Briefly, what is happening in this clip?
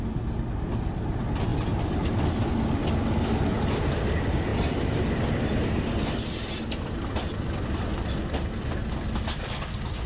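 Loaded freight train rolling slowly past at close range.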